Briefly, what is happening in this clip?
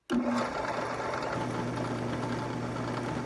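Benchtop drill press with an end mill in the chuck, running as a makeshift milling machine: a loud, steady motor hum and rush that comes in abruptly.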